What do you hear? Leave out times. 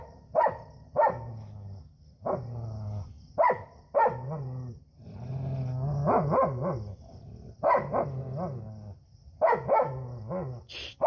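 Dogs barking aggressively in short clustered bursts, with low growling between the barks: a standoff between rival dogs building toward a fight.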